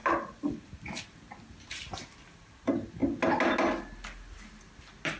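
Wooden spoon scraping and knocking against a granite-coated pot while chopped onion and peppers are stirred: a string of short, separate scrapes and taps, the loudest cluster about two thirds of the way through.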